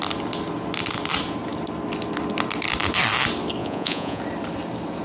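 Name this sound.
plastic wrapper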